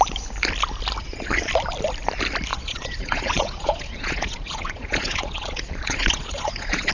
inside the pool, mariborski otok - whirl ... in pool